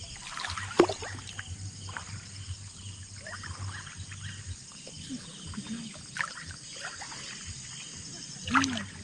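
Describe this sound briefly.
Water splashing and swishing in irregular bursts as someone wades through weedy, waist-deep water.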